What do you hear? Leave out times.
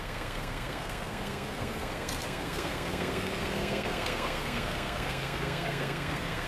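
Steady heavy rain falling on a tent stall's roof, with a few light clicks.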